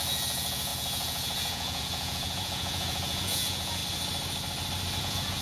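Large sawmill band saw rig running steadily: a low, fast-pulsing drone with a steady high hiss over it.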